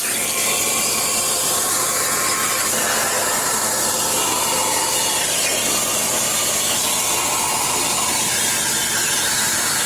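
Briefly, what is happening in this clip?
CNC plasma cutter torch cutting a steel plate: a loud, steady hiss of the plasma arc and its air stream, with a whining tone in it that rises and falls over and over.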